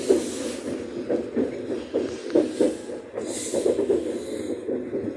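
Suburban electric train pulling away from a station, heard from inside the carriage: a steady rumble of wheels on rails with irregular clatter, and a couple of brief hisses.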